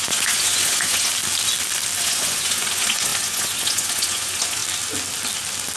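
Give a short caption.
Chopped onions sizzling and crackling in hot oil in a karahi, loudest as they hit the oil and easing off gradually.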